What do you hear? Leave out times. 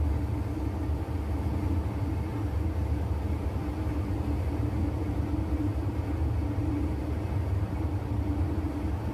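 MTR M-Train (Phase 2A) heard from inside the carriage while running: a steady rumble of wheels and running gear under a steady traction-motor hum.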